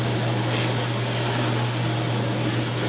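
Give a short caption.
A steady low hum over a constant hiss, with no distinct events.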